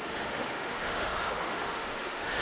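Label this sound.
stream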